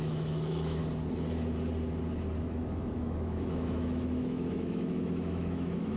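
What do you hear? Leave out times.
Cabover Peterbilt 362 diesel truck engine running steadily under way, a low drone with a steady hum.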